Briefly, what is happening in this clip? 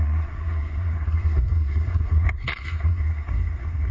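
Water rushing and splashing against a board-mounted GoPro in its waterproof housing as a stand-up paddleboard moves through the water, over a steady low wind rumble on the microphone. The level rises and falls in uneven surges.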